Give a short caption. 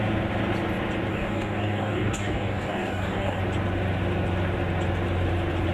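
Goggomobil's small two-stroke twin engine running steadily while driving, heard from inside the cabin along with tyre noise on a wet road.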